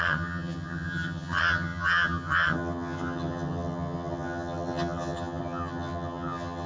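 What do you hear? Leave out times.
A crow cawing.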